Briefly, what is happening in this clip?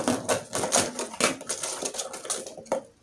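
Packing tape being peeled off a cardboard box, giving rapid crackling and tearing. This comes in two spells.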